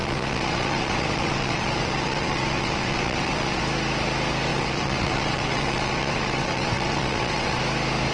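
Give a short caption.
Steady room noise: an even hiss with a low hum underneath, unchanging throughout.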